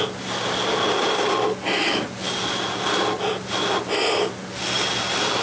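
Soft puffs of breath blown at close range across wet acrylic pour paint, several short blows, the strongest about three and a half seconds in, to enlarge the cells and blend them into the edges.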